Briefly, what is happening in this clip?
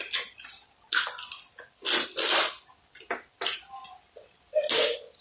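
Close-miked eating of a saucy seafood boil: chewing and mouth sounds on shrimp in short separate bursts.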